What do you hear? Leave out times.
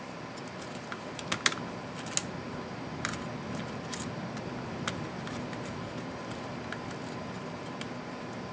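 Scattered small clicks and taps of a small screwdriver and fingers working on the plastic and metal internal parts of an opened laptop.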